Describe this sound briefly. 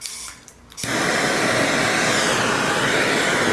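Handheld gas torch: a few light clicks of handling.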